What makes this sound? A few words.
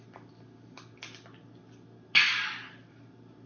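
burp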